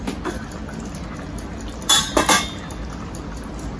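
Stainless steel pot lid lifted off a stockpot and set down on another pan: a few sharp metal clinks in quick succession about two seconds in.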